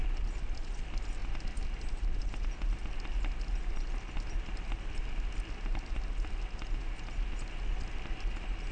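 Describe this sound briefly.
Footfalls of two huskies running in harness on a paved trail, a steady patter, under a low rumble of wind on the microphone.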